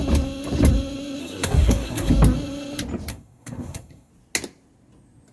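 Electric power-window motor in a 1984 Mercedes-Benz 300D running as the console window switches are tested, a steady hum with a few dull thumps that stops about two and a half seconds in. Several sharp clicks of the switches follow.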